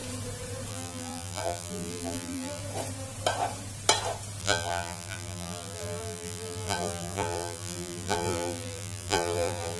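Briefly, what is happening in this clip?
A spatula stirring and mixing flattened-rice (poha) pulao in a nonstick frying pan, with irregular scrapes and taps against the pan as the food fries and sizzles. A steady low hum runs underneath.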